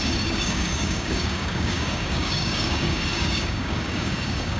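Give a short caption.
Loaded freight train of open-top hopper cars rolling past close by: a steady rumble of steel wheels on rail, with repeated clacks over the rail joints. Patches of high-pitched wheel squeal come and go.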